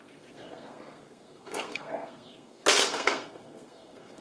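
Metal parts of a U445 tractor gearbox knocking and scraping as the shift shaft and forks are worked into the housing: a short clink a little under two seconds in, then a louder, longer metallic scrape about three seconds in.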